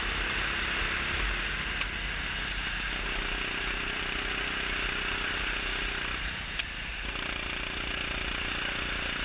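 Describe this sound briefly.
A 390cc single-cylinder four-stroke kart engine running hard at speed, its pitch dipping and climbing back a few times as the kart slows for corners and accelerates out. Strong wind noise on the onboard microphone runs under it.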